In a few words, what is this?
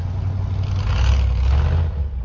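buggy engine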